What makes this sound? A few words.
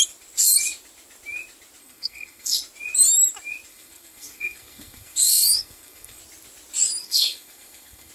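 nestling birds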